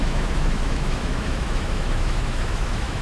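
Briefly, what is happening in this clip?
Steady rain falling, an even hiss.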